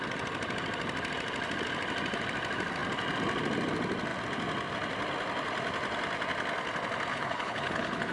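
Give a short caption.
Kubota RT140 power tiller's single-cylinder diesel engine running steadily under load with a rapid, even knock, its cage wheels churning through deep mud and water.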